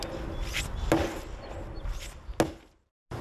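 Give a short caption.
Sledgehammer pounding an ash log to loosen its growth rings into basket splints.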